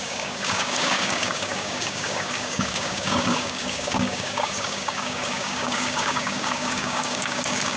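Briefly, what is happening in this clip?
Live crayfish crawling over one another in a tub: a continuous patter of small clicks and scrapes from their shells and legs.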